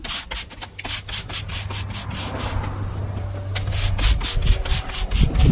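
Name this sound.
broom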